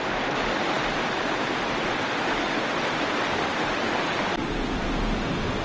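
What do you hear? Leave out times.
Steady rush of a river flowing over rocks.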